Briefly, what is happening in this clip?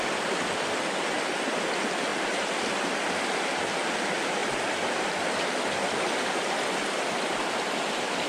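Steady rush of water from a shallow, rocky mountain creek running over stones.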